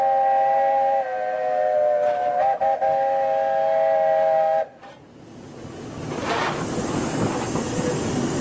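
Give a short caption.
Steam locomotive whistle heard from inside the cab of a South African Railways class 19D, sounding a chord of several notes in three long blasts.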